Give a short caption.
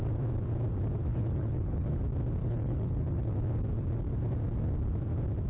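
Steady, loud low rumble of wind buffeting an outdoor camera microphone, with no distinct events.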